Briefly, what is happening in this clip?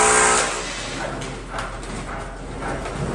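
Cordless rotary hammer cutting a channel into a concrete wall.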